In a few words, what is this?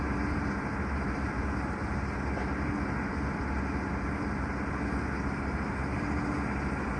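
truck engine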